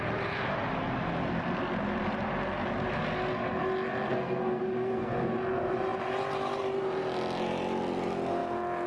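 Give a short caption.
A pack of race trucks running laps on a short oval. Several engines sound at once, and their pitch rises and falls over and over as the field circles the track.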